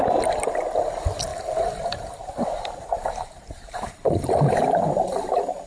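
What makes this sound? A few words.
water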